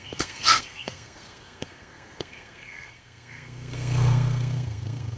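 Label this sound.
ambience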